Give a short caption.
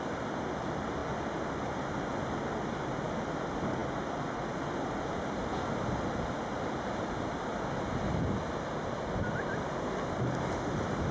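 A river in flood rushing past: a steady, even noise of fast, churning floodwater.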